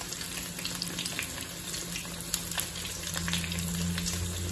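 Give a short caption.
Breaded pork cutlet shallow-frying in hot oil in a skillet: a steady sizzle full of small crackling pops.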